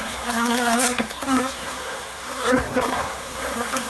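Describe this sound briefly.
Honeybees buzzing at an opened hive.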